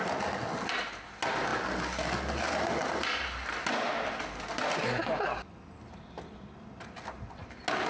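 Skateboard wheels rolling on rough concrete, broken by several sharp clacks of the board hitting the ground. It drops quieter for a couple of seconds after the middle, then another loud clack comes near the end.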